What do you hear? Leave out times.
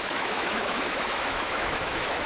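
Steady hiss of rain falling on the open water of a pool.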